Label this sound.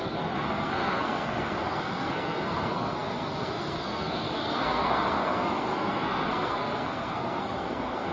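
jet airliner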